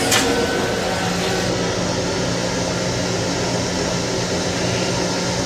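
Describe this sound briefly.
Steady mechanical hum of an M7 commuter railcar's restroom.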